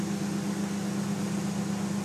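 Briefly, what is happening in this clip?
Steady machine hum with an even hiss underneath, unchanging throughout.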